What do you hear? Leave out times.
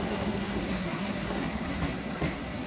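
Electric commuter train running in along the platform.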